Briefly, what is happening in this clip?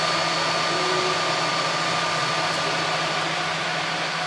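3D printers running.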